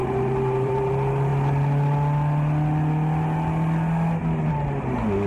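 Honda Civic's D15B four-cylinder engine pulling under way, heard from inside the cabin: the engine note climbs slowly and steadily, then the revs fall to a lower steady pitch near the end.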